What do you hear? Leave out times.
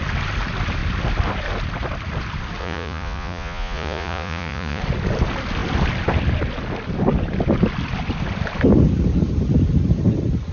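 Wind blowing across the microphone and water rushing along the hull of a small sailboat under sail in a strong breeze.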